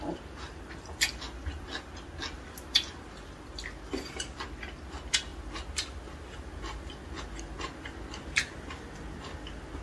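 Close-miked eating sounds: a mouthful of cold noodles being chewed, with many small sharp mouth clicks and light taps scattered unevenly throughout.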